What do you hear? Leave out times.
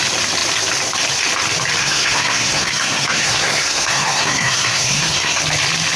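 Chicken pieces in a galangal spice coating deep-frying in a wok of hot oil: a steady, dense sizzle and crackle of bubbling oil.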